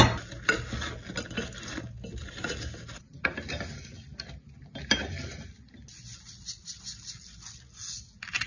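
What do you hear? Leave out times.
Chicken frying in shallow oil, sizzling steadily while a wooden spoon turns the pieces and taps the pan.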